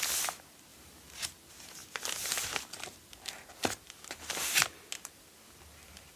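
Paper signatures of a handmade junk journal being handled and shifted: several short rustles and crinkles, with a sharp tap about three and a half seconds in.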